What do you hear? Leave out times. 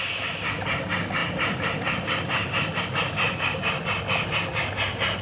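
Battery-powered garden-scale model steam locomotive and train.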